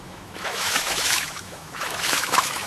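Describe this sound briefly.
Legs wading through river water.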